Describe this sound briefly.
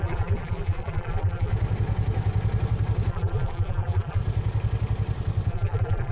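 Honda motorcycle engine running at a steady speed while riding, with an even, rapid throbbing.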